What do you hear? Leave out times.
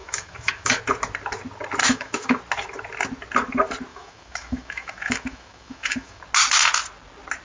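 Scattered clicks, taps and rustles of a subwoofer's amplifier circuit board and plastic jack panel being handled and moved about.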